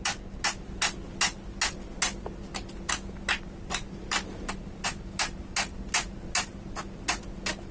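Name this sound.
budgerigar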